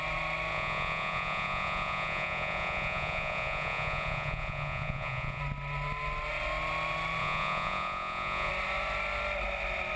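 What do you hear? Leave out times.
Yamaha FZ1's inline-four engine running at road speed, its pitch rising and falling with the throttle, over a steady rush of wind noise.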